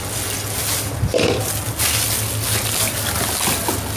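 Alcohol being poured into a basin of freshly thickened homemade soap while it is stirred, a soft wet sloshing and squishing of the lumpy paste. There is a sharp knock about a second in.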